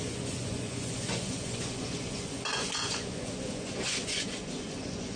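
Metal tongs clinking against a charcoal grill's wire grate while turning hotdogs: two sharp clinks close together about halfway through, then a short rattle a second later.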